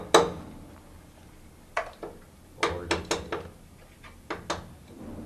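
Sharp metal clicks and clinks in a few quick clusters, as the joint plates of an 800 A bus duct are shifted into level and an adjustable spanner knocks against the metal.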